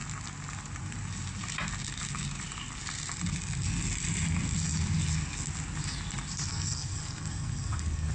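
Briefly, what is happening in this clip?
Takoyaki batter sizzling and crackling in the hot wells of an electric takoyaki pan.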